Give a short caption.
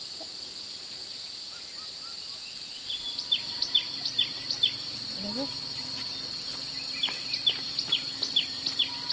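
Insects keeping up a steady high-pitched drone.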